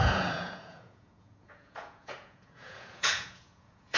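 A man's long sigh of relief, a breathy exhale fading over about a second, followed by a few faint mouth clicks and a short, sharp breath about three seconds in.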